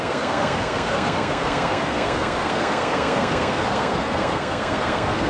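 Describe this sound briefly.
Whitewater rapids: churning river water rushing loudly and steadily.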